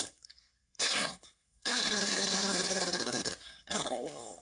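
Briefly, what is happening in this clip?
A small Yorkie mix dog growling and barking, annoyed at being woken.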